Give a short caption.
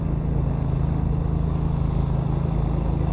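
Steady drone of an engine-driven pressure cleaner running at constant speed.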